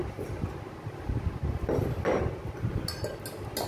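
A saucer and spoon clink against a drinking glass: two sharp clinks about two seconds in, then a run of quick light taps as a spoon starts stirring chili and turmeric powder into the water in the glass.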